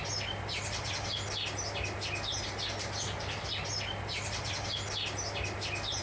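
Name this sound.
sparrow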